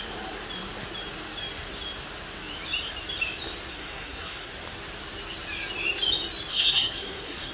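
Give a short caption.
Wild birds singing in the background.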